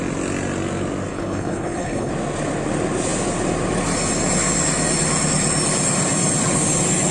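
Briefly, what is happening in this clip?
Diesel-electric locomotive-hauled passenger trains crossing a steel truss railway bridge: a loud rumble and rattle of wheels on the bridge.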